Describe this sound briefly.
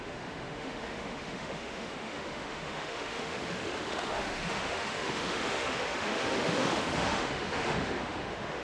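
Fast water of a wild-river ride rushing and splashing around a camera held at the surface.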